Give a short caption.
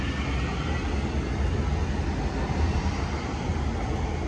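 Sound Transit Link light rail train moving past close by. It starts with a steady rumble and a thin electric whine.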